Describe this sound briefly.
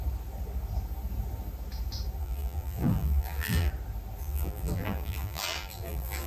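Handling of a stethoscope and clipboard: a few soft rustles and sharp clicks over a low steady hum.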